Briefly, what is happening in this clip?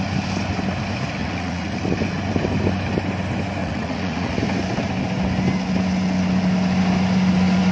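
Kubota DC70 combine harvester running as it cuts rice: a steady diesel engine and machinery drone. A low hum in it comes and goes several times.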